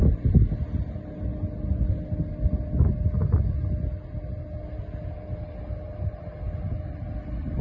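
Wind buffeting the microphone in gusts, stronger in the first half, over a faint steady hum from the mobile crane's engine.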